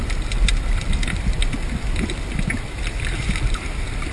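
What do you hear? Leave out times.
Underwater sound picked up by a camera in its waterproof housing as the diver swims: a low rumbling swish of moving water with scattered faint clicks.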